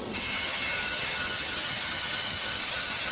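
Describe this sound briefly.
A few clicks and knocks of hands and tools on the grinder.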